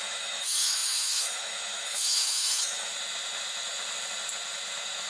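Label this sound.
woodworking tool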